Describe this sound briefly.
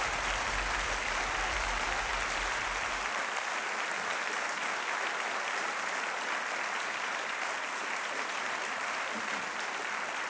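Audience applauding steadily, slowly getting a little quieter.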